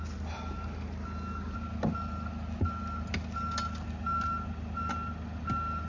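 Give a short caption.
Forklift reversing alarm beeping in one steady tone at an even rate, over the low rumble of the forklift's idling engine, with a few short knocks.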